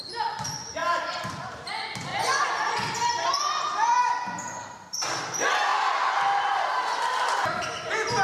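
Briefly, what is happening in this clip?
A basketball being dribbled and bouncing on a gym court, with players' and coaches' voices calling out across the game, echoing in a large hall.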